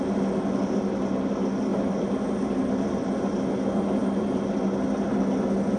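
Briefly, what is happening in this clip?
Tarnow TUJ50 gap-bed engine lathe running under power: a steady motor and headstock drive hum.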